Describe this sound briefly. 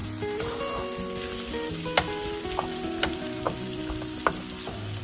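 Diced red onion sizzling in hot oil in a nonstick frying pan, stirred with a wooden spatula, with about eight scattered sharp clicks and pops.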